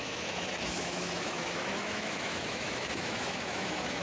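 Mountain stream running: a steady rush of water that gets a little louder about a second in.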